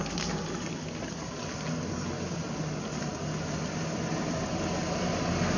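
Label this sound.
vehicle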